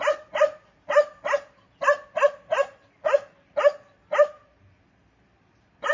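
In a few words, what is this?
dog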